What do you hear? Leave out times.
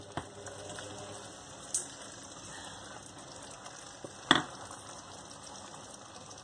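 Wooden spoon knocking and scraping against the pot and a ceramic bowl as thick kurma stew is ladled out, with wet slops of sauce: a run of small knocks.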